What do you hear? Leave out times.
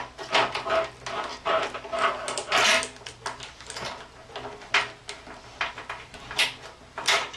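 Irregular clicks, knocks and light rattles of a Harley-Davidson Road King's fuel pump assembly being fed by hand into the fuel tank opening, its plastic and metal parts bumping against the tank.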